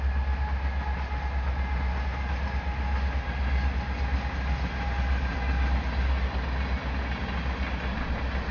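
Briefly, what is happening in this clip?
Train passing, its railcars rolling by with a steady heavy rumble and faint steady tones above it.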